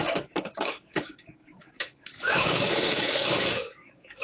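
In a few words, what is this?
sewing machine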